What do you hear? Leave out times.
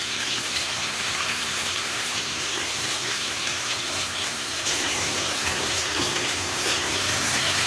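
Marinated beef steaks frying in oil on a flat tawa over a very low flame: a steady crackling sizzle.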